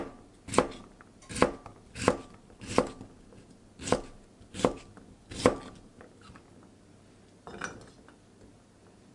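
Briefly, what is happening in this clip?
Chef's knife dicing cucumber on a cutting board.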